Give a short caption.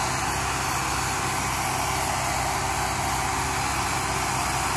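Tractor's diesel engine running steadily at an even speed while pulling a loaded sugar cane trailer.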